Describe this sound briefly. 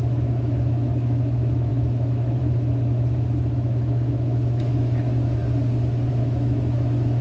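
Steady low machine hum that does not change.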